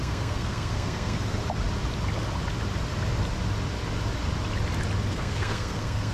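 Seawater running and bubbling in a foaming live-fish holding tank, a steady rushing noise with a low hum underneath.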